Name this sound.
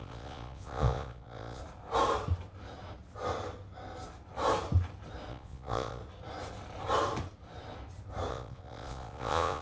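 breathing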